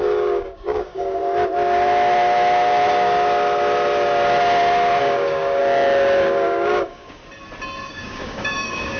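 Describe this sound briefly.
A steam locomotive's chime whistle sounds several notes together in two long blasts for a grade crossing.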